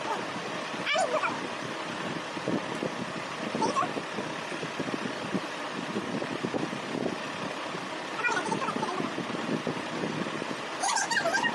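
A few short, high-pitched vocal squeals from a girl, about one, three and a half and eight seconds in, over a faint steady background hiss.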